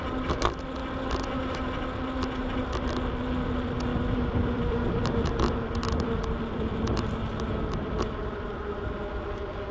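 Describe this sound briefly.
Bicycle rolling along a paved trail, with a low rumble and a humming tone.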